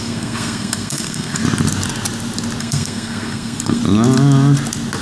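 Typing on a computer keyboard: faint, irregular key clicks, with a short voiced hesitation sound from a man about four seconds in.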